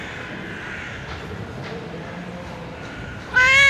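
Black-and-white tuxedo cat giving one short, loud meow near the end, its pitch rising slightly and then falling.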